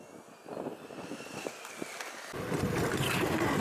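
Small electric go-kart with two 250-watt DC motors rolling on asphalt, its tyre noise and a faint high whine growing steadily louder, with a heavier rumble joining about halfway through.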